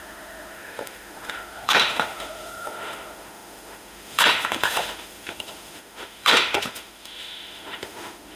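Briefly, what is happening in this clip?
Axe splitting firewood on a wooden chopping block.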